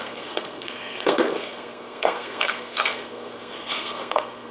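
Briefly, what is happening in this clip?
Kitchen utensils being handled: a measuring spoon and a plastic storage container and lid clinking and knocking in a dozen or so sharp clatters, a few of them longer scrapes. Under them a dishwasher hums faintly and steadily.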